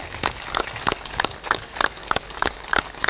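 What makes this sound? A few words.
applause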